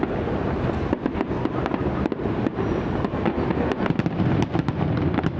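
Fireworks display: a rapid, irregular series of sharp bangs and crackles from shells and comets bursting.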